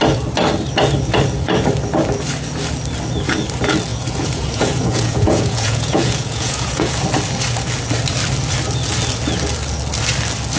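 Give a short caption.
Garlic fried rice with egg sizzling in a metal wok on high heat while a wooden spatula stirs and tosses it, knocking and scraping against the pan. A steady frying hiss that grows a little louder.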